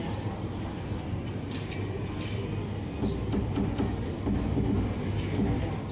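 Meat cleaver chopping char siu (Chinese barbecued pork) on a thick wooden chopping block: a run of irregular chops, coming fastest between about three and a half and five seconds in, over steady background noise.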